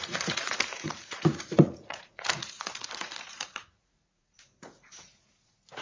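Evidence items being moved and handled close to a microphone: paper or plastic rustling and crinkling with sharp knocks and clicks. It stops about three and a half seconds in, with only a few faint clicks after.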